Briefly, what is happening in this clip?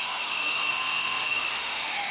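Milwaukee FUEL cordless sliding miter saw running at full speed with a steady high whine.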